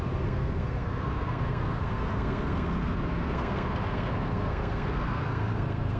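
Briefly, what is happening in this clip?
Steady rush of wind and engine and road noise from a two-wheeler riding along a road, heard from a camera mounted on it.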